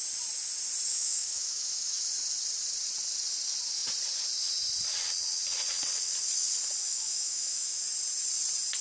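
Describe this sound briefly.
A steady, high-pitched chorus of insects droning, with occasional faint clicks and a few soft thumps.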